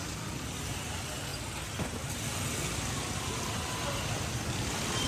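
Steady street traffic noise, a continuous low rumble of passing vehicles with no single event standing out.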